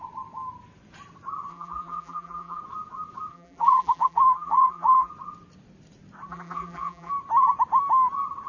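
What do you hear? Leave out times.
Local zebra doves (perkutut) cooing: repeated phrases of rapid, rolling coos, one after another with short pauses between them.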